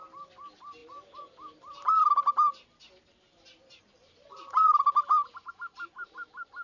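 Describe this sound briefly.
Zebra dove (perkutut) singing.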